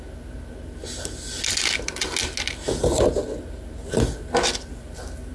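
Packaging being handled and opened by hand: bursts of crinkling and tearing starting about one and a half seconds in, followed by scattered rustles and a few sharp clicks.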